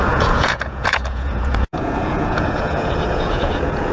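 Two sharp knocks about half a second apart over a steady background rumble, with the sound cutting out for a split second just before the middle.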